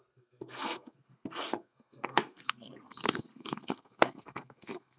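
Baseball card pack wrappers being torn open and crinkled by hand: two short tearing swishes about a second in, then a run of crinkles and crackles.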